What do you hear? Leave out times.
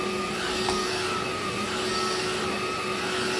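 Cordless stick vacuum running over carpet with a steady motor whine.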